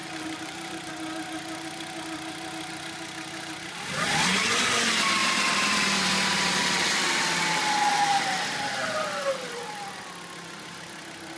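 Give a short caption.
Audi RS2's turbocharged inline five-cylinder engine idling.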